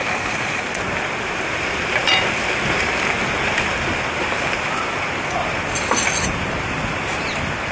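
Sliced onions and green chillies sizzling in oil in a metal wok over a wood fire, with a steady hiss, while a metal ladle stirs them and clinks against the pan now and then.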